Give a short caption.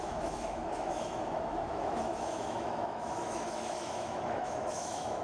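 CPTM Série 8000 (CAF-built) electric multiple unit pulling out and running past: a continuous rumble of wheels on rail.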